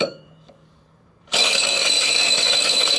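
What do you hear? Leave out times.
Cordless DeWalt impact wrench hammering a mower blade bolt loose on the spindle.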